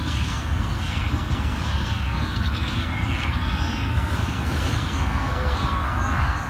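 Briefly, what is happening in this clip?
A mix of wild birds chirping and calling in short, overlapping notes, an early spring morning chorus, over a steady low rumble.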